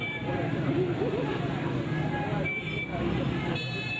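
A procession's mixed street noise: a crowd of voices over motorcycle and car engines. Short high horn toots come near the start and again later, and a long high-pitched tone begins just before the end.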